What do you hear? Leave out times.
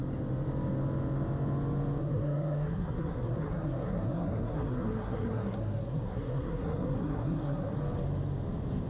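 2017 BMW M2's turbocharged 3.0-litre straight-six with a performance exhaust, heard from inside the cabin under hard track driving.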